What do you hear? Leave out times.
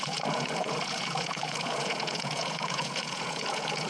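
Underwater ambience over a coral reef picked up by a submerged camera: a steady rush of moving water, peppered with many small crackling clicks.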